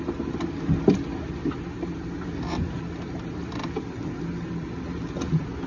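A boat engine running steadily with a low hum, with a few light knocks.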